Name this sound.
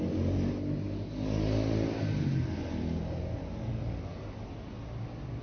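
vehicle engine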